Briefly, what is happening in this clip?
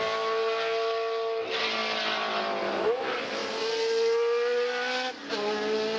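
The 3-litre Ford-Cosworth DFV V8 of a 1975 March 751 Formula 1 car running hard on track. Its revs repeatedly climb and fall back as it changes gear, with a steadier stretch between.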